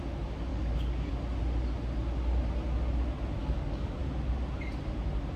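Street traffic: the low rumble of a heavy vehicle passing, swelling for a few seconds and then easing, over a steady hum of traffic with a few faint high squeaks.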